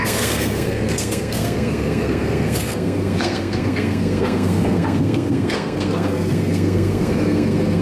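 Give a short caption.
Hand tools scraping and striking stony rubble, a few scattered knocks, over a steady engine rumble.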